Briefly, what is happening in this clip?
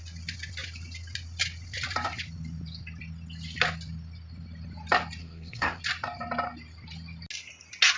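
Small steel parts clinking and rattling in clusters as needle rollers and gears are handled by hand on a tractor gearbox shaft.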